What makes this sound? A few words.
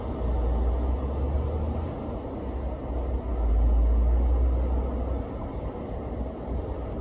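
rumble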